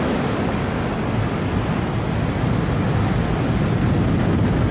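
Steady rushing outdoor noise of wind and sea surf, with no distinct events.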